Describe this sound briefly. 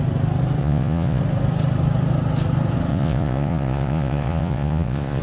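A steady low engine hum, like a motor vehicle running nearby, with a few faint ticks.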